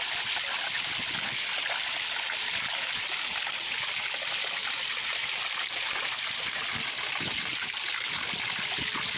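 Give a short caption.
Water trickling and splashing steadily down through the copper cups of a cup-style rain chain.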